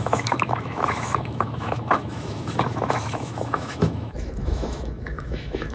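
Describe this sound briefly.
Nova Scotia duck tolling retriever gnawing on a Planet Dog Snoop treat-puzzle ball, teeth clicking and crunching against it in quick, irregular strokes.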